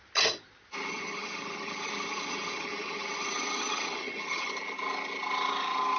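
Two sharp knocks, then a Parkside benchtop wood lathe running with a steady motor hum while a hand-held turning chisel cuts the spinning wooden spindle, the cutting noise rising and falling and easing off about a second before the end.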